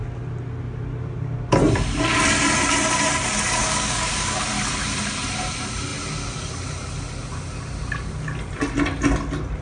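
American Standard toilet flushing: a loud rush of water starts suddenly about one and a half seconds in and slowly fades as the bowl drains, followed by a few short knocks near the end.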